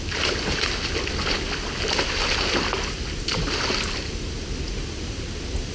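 Water lapping and gurgling against a bass boat's hull, a run of small irregular splashes for about four seconds, over a steady low rumble of wind on the microphone.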